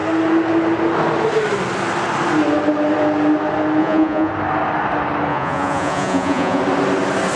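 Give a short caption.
Several Porsche 911 GT3 RS and Cup race cars with flat-six engines running at high revs as they pass one after another. The engine note holds.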